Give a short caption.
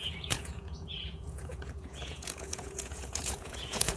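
Guinea pigs chewing plants and flowers, a steady run of crisp crunches, clicks and rustles, with short high chirps here and there and a faint steady hum underneath.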